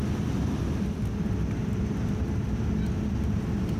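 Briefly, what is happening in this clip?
Airliner cabin noise of a Boeing 787-9 in cruise: a steady low drone of engines and rushing air, with a constant low hum running through it.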